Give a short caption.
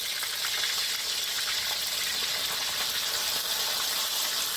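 Salted whole fish deep-frying in hot oil in a steel wok.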